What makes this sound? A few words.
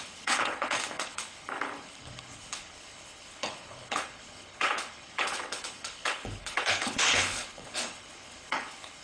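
knocks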